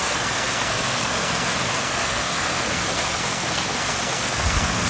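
Many fountain jets spraying and splashing steadily into a basin. A brief low thud comes just before the sound cuts off suddenly near the end.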